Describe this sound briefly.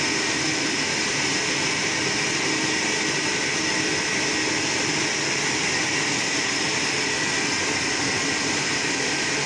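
Trolley band sawmill cutting lengthwise through a log: a steady, high-pitched hissing whine of the blade in the wood, with the mill's motor running underneath.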